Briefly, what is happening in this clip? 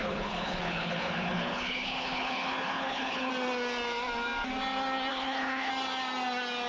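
Several 100cc two-stroke kart engines racing at high revs, their pitch rising and falling as the karts come past and through corners.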